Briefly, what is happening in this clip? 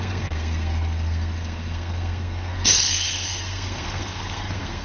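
CNG-powered city transit bus idling at a stop.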